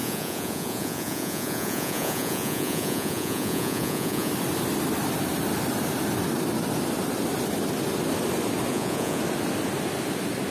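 Heavy ocean surf breaking and washing up the beach in a steady, deep roar that swells a little in the middle.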